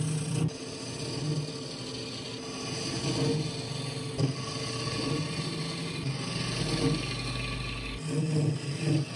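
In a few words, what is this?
wood lathe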